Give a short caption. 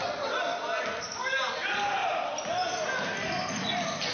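Basketball being dribbled on a hardwood gym floor, with the bounces mixed into indistinct shouting and chatter of players and onlookers in a large gym.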